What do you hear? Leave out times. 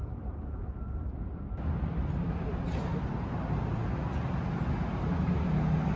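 Road traffic.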